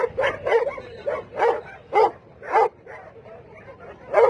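A dog barking in a run of short barks, about seven in quick succession, then a pause of over a second before one more bark near the end.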